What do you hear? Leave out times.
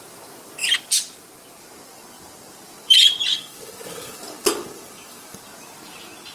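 Male Japanese quail calling: a quick run of short, sharp chirps, a few more scattered ones.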